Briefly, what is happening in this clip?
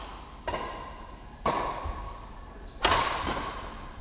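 Badminton rackets hitting a shuttlecock back and forth in a rally.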